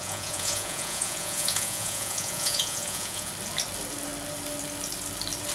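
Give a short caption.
Stuffed urad dal vada batter sizzling in hot oil in a kadhai as it is slid in to deep-fry. The sizzle starts suddenly just after the opening and carries on as a steady hiss with scattered pops.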